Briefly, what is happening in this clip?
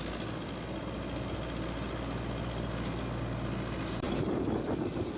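Diesel engines of a wheeled excavator and a dump truck running steadily while the excavator swings and dumps garbage into the truck bed.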